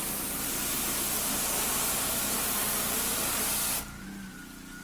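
Pressure washer spraying a high-pressure water jet against a wooden pergola's beams, a loud steady hiss over the running engine and pump. About four seconds in the spray cuts off suddenly as the trigger is released, leaving the pressure washer's engine running on with a steady hum.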